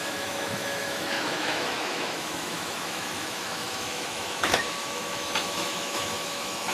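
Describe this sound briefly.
Numatic Henry HVR200 vacuum cleaner with a single-fan motor running steadily: a rush of air with a high, whiny tone on top that fades in and out a little as the floor tool moves over carpet.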